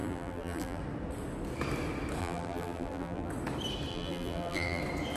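Table tennis ball clicking off rackets and the table during a rally, a few sharp hits a second or so apart, with short high squeaks of shoes on the hall floor from about one and a half seconds in.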